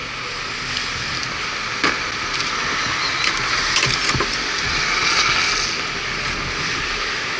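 Yamaha Neos scooter's seat shut with one sharp clack about one and a half seconds in, followed by a few light clicks about three and a half seconds in, over a steady background hiss.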